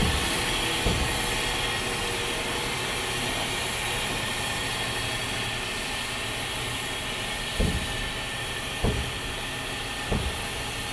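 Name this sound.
semi-truck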